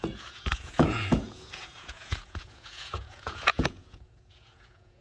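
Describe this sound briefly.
Handling noise.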